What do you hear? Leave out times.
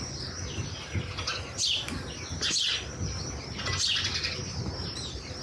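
Small birds chirping over and over, mixed with the knocks of a kitchen knife cutting raw lamb on a wooden chopping board.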